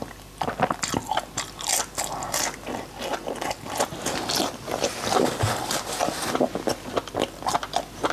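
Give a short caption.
Person biting and chewing crunchy fried food close to a clip-on microphone: a steady run of sharp crunches with chewing between them.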